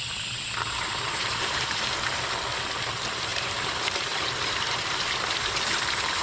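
Water rushing out of the open body of a water pressure-reducing valve, its spring and internals removed, spraying against a plastic sheet as the water is turned on to flush gunk out of the valve. The rush is steady and grows louder about a second in.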